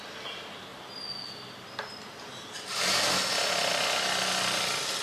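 Industrial sewing machine: its motor hums low and steady, with a single click about two seconds in. About three seconds in it starts stitching and runs at an even speed.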